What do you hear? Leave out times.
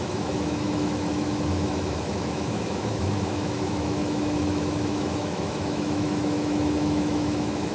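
Steady mechanical hum inside a truck cab.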